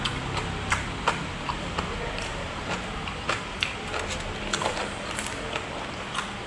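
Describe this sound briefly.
Close-up chewing and mouth sounds from eating crunchy green papaya salad: irregular soft clicks and smacks, faint, over a low steady hum.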